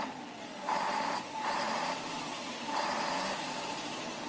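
Diesel engine of a 2000 Mack CH612 truck tractor running, swelling in loudness in several short surges about a second apart.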